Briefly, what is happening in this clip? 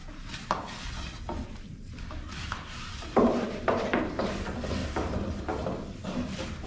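Long thin wooden rolling pins rolling dough out paper-thin on round wooden boards: irregular wooden clacks and knocks with soft rolling scrapes, a few knocks louder than the rest, over a steady low rumble.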